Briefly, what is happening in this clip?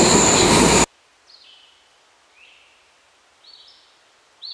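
A train running on rails, growing steadily louder, its rumble topped by a high thin wheel squeal.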